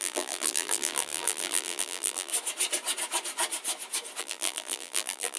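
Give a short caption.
Hardened body filler on a car door panel being filed down by hand: rapid, rasping back-and-forth strokes.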